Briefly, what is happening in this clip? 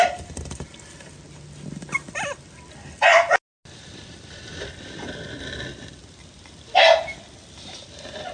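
Three-week-old miniature dachshund puppies whimpering and squeaking: a handful of short, high calls spread through.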